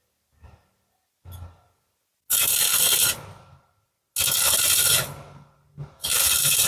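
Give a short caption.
Stick-welding arc on a steel square-tube joint, struck and broken again and again.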